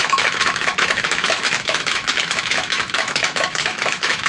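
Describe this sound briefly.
Ice rattling hard inside a stainless steel tin-on-tin cocktail shaker, shaken fast and steadily with the whisky sour ingredients.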